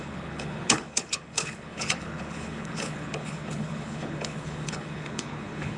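Sharp metallic clicks and light rattling of a screwdriver and wire terminals being handled at an air-conditioner unit's power terminal block, with a cluster of clicks about a second in and fainter ticks after, over a steady low hum. The wiring is being reconnected with two supply phases swapped to cure a reversed-phase fault.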